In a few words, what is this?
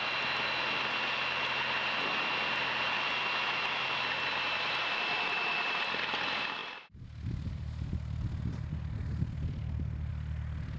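light aircraft engine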